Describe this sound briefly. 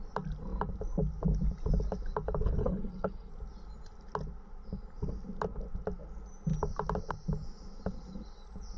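Stand-up paddleboard being paddled: water splashing and dripping from the paddle, with many irregular sharp clicks, over a steady low rumble of water moving against the board.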